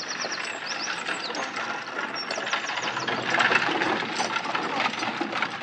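A horse's hooves clopping and the wheels of a horse-drawn carriage rattling, in a steady rhythmic clatter that grows louder about halfway through. A small bird trills rapidly near the start.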